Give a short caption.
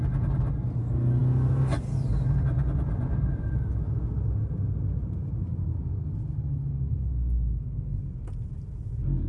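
Stage 3 tuned Abarth 595's turbocharged 1.4-litre four-cylinder and exhaust, heard from inside the cabin as the car slows down.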